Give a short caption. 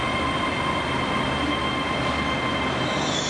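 Great Western Railway Hitachi intercity train running slowly into the platform: a steady rumble of wheels on rail.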